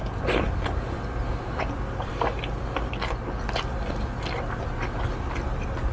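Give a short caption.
Close-miked mouth sounds of a person eating pork adobo and rice by hand: chewing with irregular wet smacks and sharp clicks, over a steady low hum.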